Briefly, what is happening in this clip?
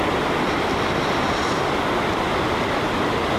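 Wind blowing across the microphone outdoors, a steady low rush without a break.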